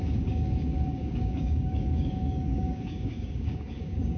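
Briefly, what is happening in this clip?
Long freight train of container flat wagons rolling past at a level crossing.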